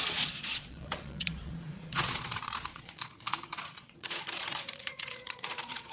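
Several cats and kittens eating together from a shared tray: a rapid, uneven patter of chewing and licking clicks.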